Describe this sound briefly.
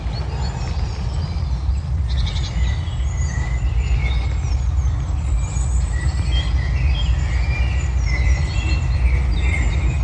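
Small birds chirping and singing, many short high notes scattered throughout, over a steady low rumble.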